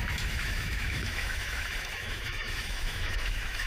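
Skis sliding and scraping over packed snow in a steady hiss as the skier glides off the chairlift, with a few light clicks near the start. A low rumble of wind runs on the helmet-camera microphone.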